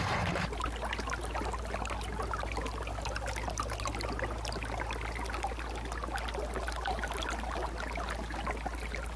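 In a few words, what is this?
room tone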